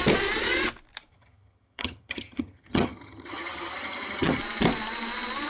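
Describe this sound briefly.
Cordless drill-driver turning hex-head screws in the carriages of a linear guide rail, running in five short bursts whose whine rises and falls in pitch, with clicks and knocks between the bursts.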